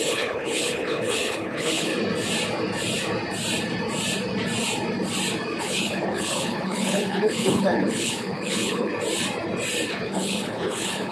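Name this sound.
voices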